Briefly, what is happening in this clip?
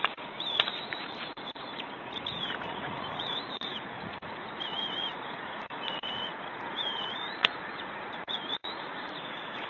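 Short high chirping bird calls scattered over a steady background hiss, with a few sharp clicks; the sound cuts out completely for a moment a few times.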